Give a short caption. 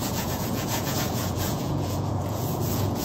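A gloved hand rubbing and smearing wet acrylic paint across a large stretched canvas, in continuous back-and-forth strokes.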